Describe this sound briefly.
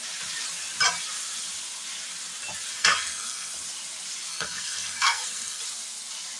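Chicken and okra masala sizzling as it fries in a metal pot while it is stirred.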